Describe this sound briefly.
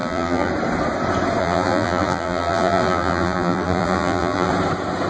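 John Deere crawler bulldozer's diesel engine running steadily under load while it pushes brush and roots with a root rake, with a faint whine that wavers in pitch over the engine noise.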